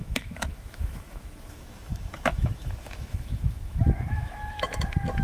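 A rooster crows once, about four seconds in: one held call of about a second and a half. Around it come sharp light knocks and taps from a plastic container and a mesh flour sieve being handled on a table.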